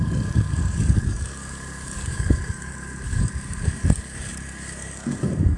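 Wind buffeting the microphone, easing about one and a half seconds in and picking up again near the end, over a steady high-pitched whine and a couple of brief knocks.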